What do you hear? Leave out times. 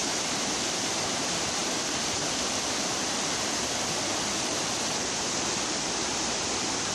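Fast, muddy river in spate rushing over shallows in a steady, even noise.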